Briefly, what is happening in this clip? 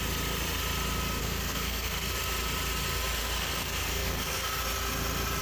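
Auto-rickshaw engine running steadily, heard from the open rear seat, with road noise.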